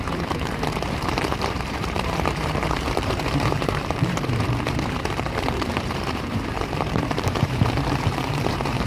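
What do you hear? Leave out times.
Rain falling on a tent, heard from inside: a steady hiss of many small drops on the fabric, with now and then a single louder drop.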